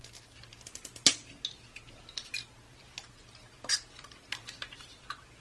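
Irregular small clicks and taps of supplement containers being handled on a stone countertop: a cap being twisted off and bottles picked up and set down. There are a few sharper knocks about a second in, near four seconds and near the end.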